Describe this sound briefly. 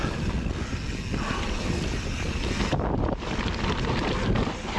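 Wind buffeting the microphone over the running noise of a mountain bike rolling fast along a dirt trail, with frequent small knocks as the bike hits bumps.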